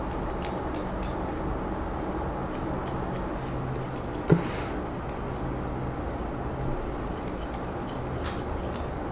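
Barber's hair-cutting scissors snipping hair over a comb: a run of many small, crisp snips, with one sharper click about four seconds in.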